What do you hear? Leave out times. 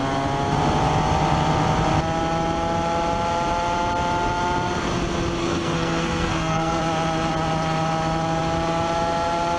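Comer two-stroke kid kart engine at racing speed, heard from onboard, its pitch climbing along the straights and dropping off into the corners.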